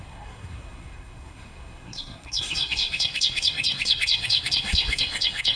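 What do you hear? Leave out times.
Birdsong.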